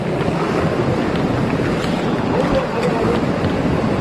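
Steady rush of wind buffeting the microphone in monsoon rain, with faint splashing in shallow water.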